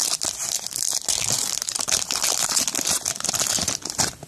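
A foil trading-card pack wrapper being torn open and pulled apart by hand, crackling and crinkling with many small sharp crackles. It dies down near the end.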